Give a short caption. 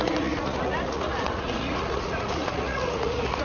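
Busy pedestrian street ambience in the rain: passers-by talking over a steady hiss of wet-street noise.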